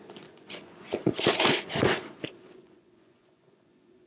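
A man drinking from a brown leather-covered flask: a few quiet, short swallowing and mouth sounds, the loudest about two seconds in.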